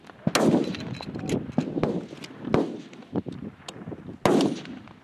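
F-Class target rifles firing on the 600-yard line: several separate shots, three of them much louder than the others, each followed by a rolling echo.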